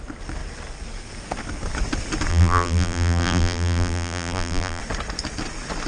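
Mountain bike descending a fast dirt trail: a heavy low rumble of tyres over packed dirt and loose stones, with scattered clicks and knocks as gravel strikes and the bike rattles.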